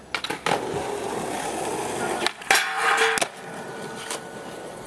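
Skateboard wheels rolling on concrete, then the board's trucks grinding a metal flat bar in a feeble grind for under a second, with a ringing squeal. A sharp clack marks the board coming off and landing, and the wheels roll on more quietly.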